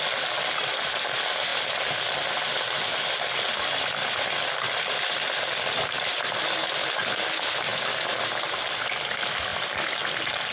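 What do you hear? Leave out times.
Banana flower vadas deep-frying in hot oil in a pan.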